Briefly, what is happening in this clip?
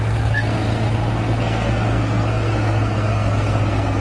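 Mahindra and Powertrac tractor diesel engines working under heavy load, dragging a loaded trolley through soft sand.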